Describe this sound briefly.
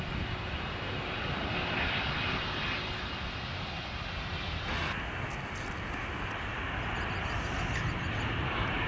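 Twin-engine jet airliners at close range.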